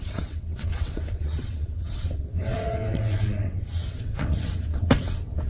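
A farm animal bleats once, about two and a half seconds in, for about a second. A sharp metallic clack follows about two seconds later as the steel door is pulled shut.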